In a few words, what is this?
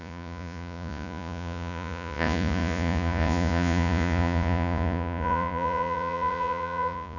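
car horn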